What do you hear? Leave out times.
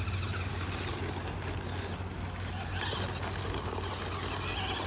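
Insects chirping in a chorus over a steady low hum, while an electric Traxxas Slash 2WD RC truck drives on a dirt track, its running faint.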